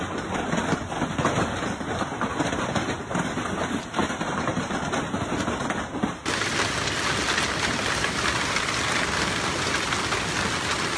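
Hailstorm: hail and heavy rain pelting the ground as a steady dense hiss, with scattered sharper individual hits. About six seconds in, the sound switches abruptly to a denser, more even hiss of pelting hail.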